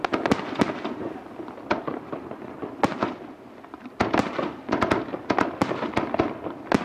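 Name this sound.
fireworks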